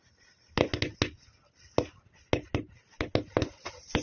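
Matchsticks standing in a row catching fire one after another, their heads flaring with a string of sharp crackling pops, irregular, a few each second.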